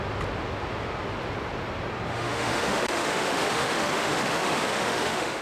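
Steady rush of white water from a river and waterfall, an even hiss. It grows louder about two seconds in and drops off abruptly near the end.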